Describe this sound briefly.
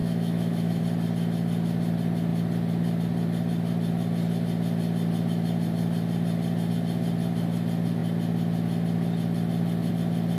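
A steady low machine hum: a motor or engine running at an unchanging speed.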